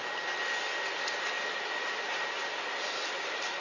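Steady background hiss with a thin, faint high tone held through it and a few faint ticks.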